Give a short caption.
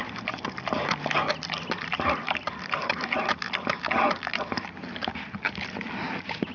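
A dog chewing on raw moose leftovers, gnawing and tearing at meat and bone with a dense, irregular run of crunches and clicks.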